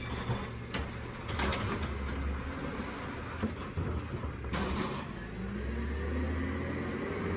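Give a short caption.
Natural-gas Mack automated side-loader garbage truck pulling up to the curb: its engine revs up and down as it moves and stops.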